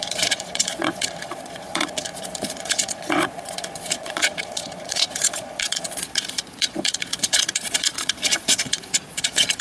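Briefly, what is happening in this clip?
Tiling work played back sped up: a steel notched trowel scraping and combing thinset mortar, with a dense run of rapid scrapes and small clicks from tools and tiles being handled.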